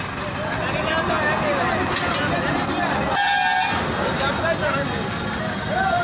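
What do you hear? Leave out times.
Congested street traffic: engines of buses and cars idling and creeping.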